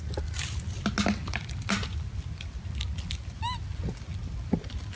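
Infant long-tailed macaques at play on dry leaf litter: a few sharp short squeaks or clicks about a second and two seconds in, and one brief high, arching squeak about two-thirds of the way through.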